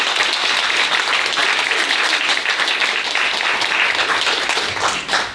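Audience applauding, a roomful of people clapping, which dies away near the end.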